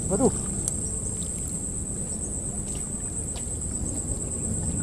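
Insects chirring in one steady, high-pitched drone, with a low rumble underneath and a few faint clicks.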